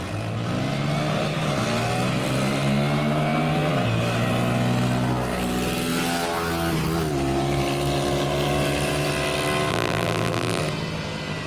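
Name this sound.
dirt bike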